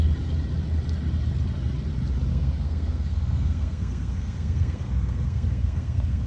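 Wind buffeting the camera's microphone: a steady low rumble that wavers in strength.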